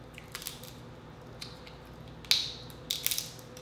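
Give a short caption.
King crab leg shell being cracked and pulled apart by hand.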